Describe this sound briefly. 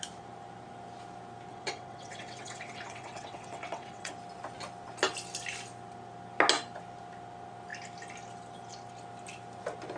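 Distilled water poured from a plastic jug into a glass measuring cup, with drips and several separate clinks and knocks of glass, plastic and a pot on the counter, over a steady hum.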